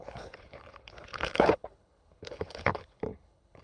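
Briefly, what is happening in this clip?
Irregular handling noise: scrapes, rustles and sharp clicks in quick clusters, with two short pauses.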